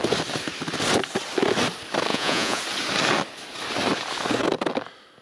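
Skis crunching and sliding over frosty packed snow in a steady stride, about one push a second, stopping about four and a half seconds in.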